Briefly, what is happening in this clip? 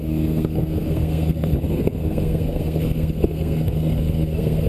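BMW R75/57R boxer-twin motorcycle engine running under way at road speed, heard from the rider's position with wind noise over the microphone.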